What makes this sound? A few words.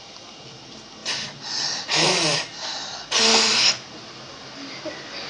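child laughter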